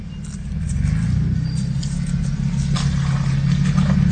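Four-wheel-drive vehicle's engine running under load as it crawls up a rough off-road climb, a low steady hum that grows louder from about half a second in.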